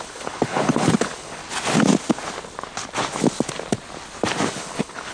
Sound effects > Human sounds and actions
footsteps on snow
footsteps snow, recorded with zoom h6
winter, snow, footsteps, walk